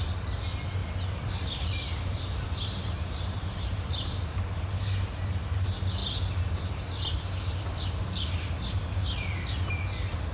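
Small songbirds chirping, with many short falling chirps scattered through, over a steady low outdoor rumble.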